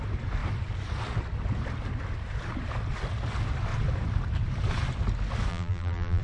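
Water rushing and splashing along the hull of a Laser Pico sailing dinghy moving through choppy water, with irregular splashes, under a heavy low rumble of wind buffeting the microphone.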